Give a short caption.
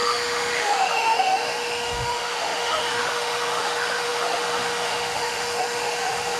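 Dust-collection vacuum running steadily with a constant hum, with a few small clicks.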